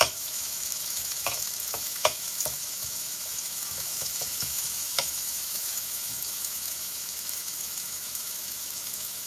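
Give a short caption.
Delicata squash slices sizzling in butter in an electric skillet, a steady frying hiss.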